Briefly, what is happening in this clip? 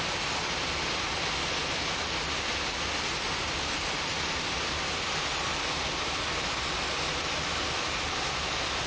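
Cessna 172's engine and propeller running steadily under a loud rush of airflow, heard inside the cockpit, with no change in level.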